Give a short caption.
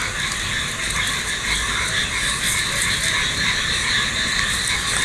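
Steady night chorus of calling frogs.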